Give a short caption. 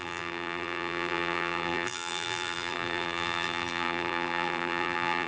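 Wood lathe spinning a stool-leg blank while a hand-held turning tool cuts into it: a steady scraping hiss over the machine's hum.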